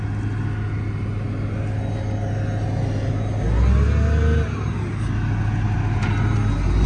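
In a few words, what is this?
engine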